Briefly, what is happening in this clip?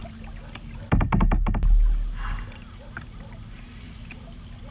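Lake water lapping against a kayak's bow right under the camera.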